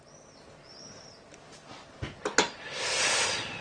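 A quiet pause with faint, high, repeated chirps in the first second. Then a few mouth clicks and a breath drawn in close to a microphone, about three seconds in, loudest near the end.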